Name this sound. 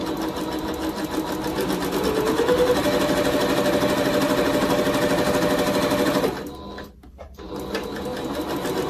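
sewing machine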